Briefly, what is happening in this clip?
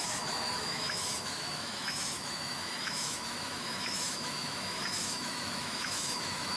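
Automatic capsule filling machine running.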